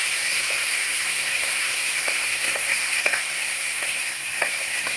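Ground onion-tomato paste sizzling as it is poured into hot oil in a nonstick pan: a steady hiss with a few small pops.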